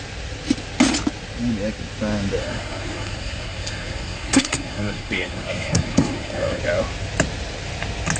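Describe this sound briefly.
Scattered clicks, knocks and light metallic jangling from plastic jugs and a pointed tool being handled on a bench while the seal of a new bottle is stabbed open.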